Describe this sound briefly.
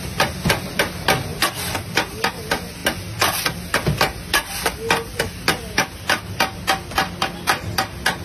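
Kothu parotta being chopped on a flat iron griddle with metal spatula blades.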